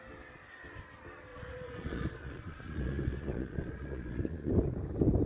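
Electric ducted fan of an E-flite Habu STS RC jet whining in flight overhead, its pitch sliding as it flies past. A rough rumbling rush grows louder in the second half.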